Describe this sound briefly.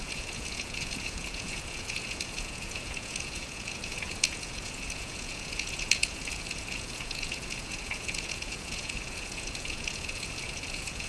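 Underwater ambient sound picked up by a camera in its waterproof housing: a steady faint hiss with fine crackling and a few sharper clicks.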